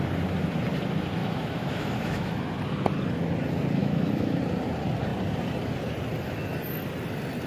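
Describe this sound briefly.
Road traffic.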